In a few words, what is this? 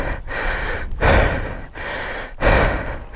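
breathing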